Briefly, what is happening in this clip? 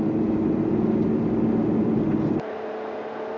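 Car engine and road noise heard from inside the cabin while driving.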